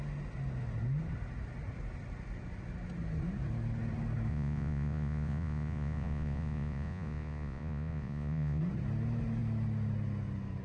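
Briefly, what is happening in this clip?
Nissan Skyline R33's straight-six engine and exhaust, heard from inside the cabin, revving up and dropping back several times as it changes gear.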